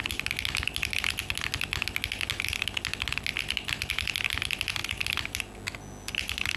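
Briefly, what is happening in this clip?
Steady typing on a Dots87 mechanical keyboard fitted with Clould switches, a polycarbonate plate and GMK Oblivion keycaps: a continuous run of key clacks.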